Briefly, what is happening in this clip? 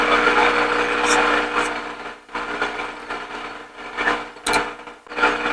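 Bridgeport milling machine spindle turning a boring head through a rough cut in a hydraulic cylinder's rod eye: a faint, steady hum with a few steady tones.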